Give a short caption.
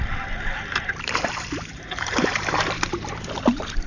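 Water sloshing and gurgling against the hull of a small fishing boat, with a few brief splashes later on as a hooked redfish is fought up to the side of the boat.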